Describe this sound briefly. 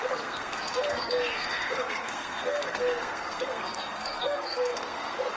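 A pigeon or dove cooing in repeated three-note phrases.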